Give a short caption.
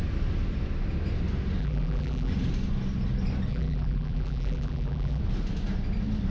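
A bus running along the road, heard from on board: a steady low engine rumble with road noise.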